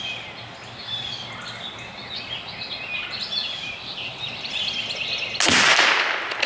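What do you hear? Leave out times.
CZ 457 MTR .22 LR bolt-action rifle with a Lilja barrel firing ELEY Match.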